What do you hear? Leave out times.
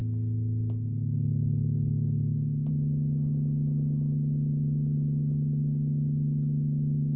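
Acoustic guitar made to sound by a Dr. Herringbone Tone Traveler vibration unit on its bridge: a steady drone of several sustained string pitches.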